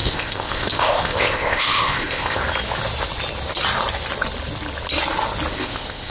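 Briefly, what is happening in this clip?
Metal utensils clinking and scraping against a kadai as fried fish pieces are slid off a steel plate into simmering curry and stirred, over a steady bubbling hiss from the pot.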